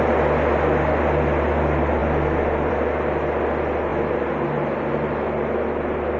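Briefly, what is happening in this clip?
Indian Railways express train passing.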